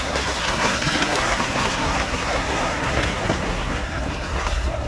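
Water splashing and rushing, a steady grainy wash with no clear single events.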